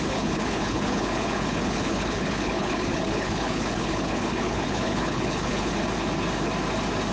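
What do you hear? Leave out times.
Steady machinery noise from a concrete mixer truck's engine running its turning drum as it discharges into the hopper of an ESF30 sand-stone separator (concrete reclaimer), which runs alongside.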